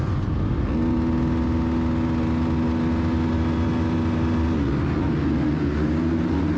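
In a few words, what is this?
motorcycle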